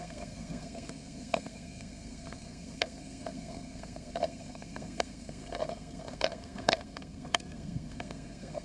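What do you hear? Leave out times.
Heavy truck's diesel engine running slowly at walking pace, a steady low hum, with scattered sharp clicks and taps close by.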